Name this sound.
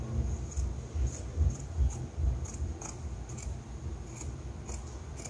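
scissors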